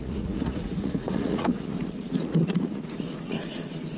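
Wind buffeting the microphone on a kayak over open water, with a few light clicks and knocks from the fishing tackle as the rod and baitcasting reel are worked.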